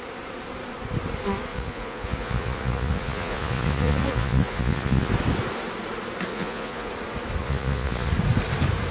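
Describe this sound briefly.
Honeybees from a package buzzing in a steady hum around an open hive box.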